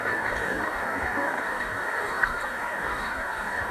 The sound is recorded underwater at the quay on Kronholmen in Härnösand. It's a strong wind. The sound is recorded with hydrophonic microphones.